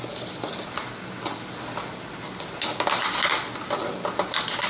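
Paper rustling and crinkling as hands handle a small package wrapped in shiny gift paper and press a die-cut paper butterfly onto it. It is faint at first, with short spells of crinkling about three seconds in and again near the end.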